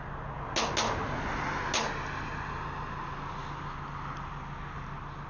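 Three sharp gunshots: two in quick succession about half a second in and a third about a second later, over a steady rush of vehicle noise that slowly fades.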